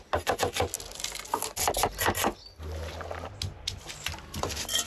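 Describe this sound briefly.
Kitchen knife chopping onion on a wooden cutting board.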